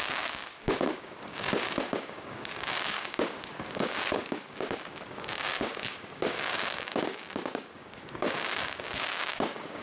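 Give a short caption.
Aerial shells of a professional fireworks display bursting.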